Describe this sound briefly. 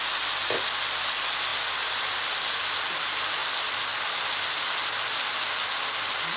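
Broccoli stir-frying in a hot nonstick pan: a steady sizzle with the scraping and tapping of a wooden spatula turning the florets.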